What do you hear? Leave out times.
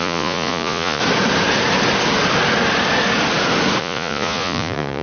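Heavy wind rumble on the microphone over rough, splashing sea water, with a jet ski's engine whine faintly rising and falling in pitch as it speeds and turns.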